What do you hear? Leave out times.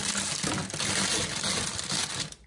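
A knife trimming Brussels sprouts on a plastic chopping board: light scattered taps and clicks.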